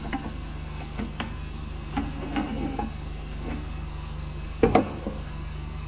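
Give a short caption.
Metal-on-metal clanks and taps as the clutch assembly tool is loosened and lifted off an MZ 250 clutch.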